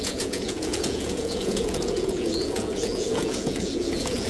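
Many domestic pigeons cooing together in a steady, continuous low chorus.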